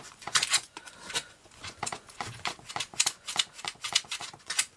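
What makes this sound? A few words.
craft knife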